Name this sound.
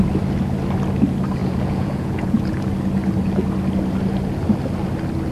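boat motor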